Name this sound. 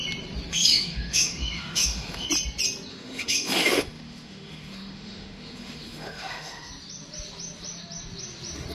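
bird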